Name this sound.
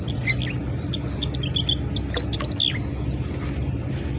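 engine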